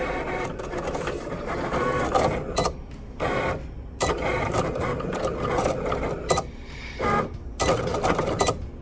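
Cricut cutting machine cutting a design out of vinyl: its motors whir in spurts, changing pitch, with several short pauses as the blade carriage and mat shift back and forth.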